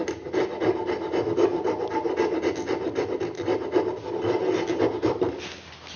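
Round wood rasp filing inside a drilled hole in a wooden board with rapid back-and-forth strokes, enlarging a hole that is a little too tight. The rasping stops shortly before the end.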